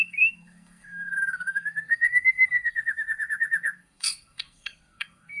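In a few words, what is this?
shama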